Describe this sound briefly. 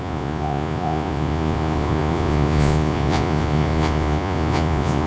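Inside the cabin of a moving car: steady road and engine hum.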